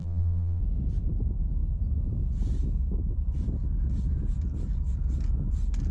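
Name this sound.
spray can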